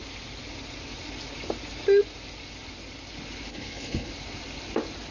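Chicken breasts browning in a skillet, a steady sizzle, with a few short knocks of a knife and potatoes on a cutting board, the sharpest near the end.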